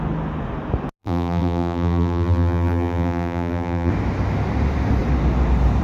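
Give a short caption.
A car engine accelerating hard.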